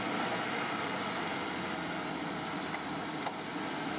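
UAZ Patriot off-roader's engine running under load as it crawls through a deep mud pit on a taut winch cable, with the tyres churning thick mud and water. The noise is loud and steady, with no sudden change.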